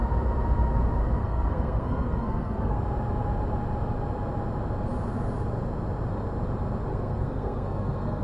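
Light rail train running, heard from inside the carriage: a low rumble with a steady motor whine that steps down in pitch about two and a half seconds in as the train slows for a station.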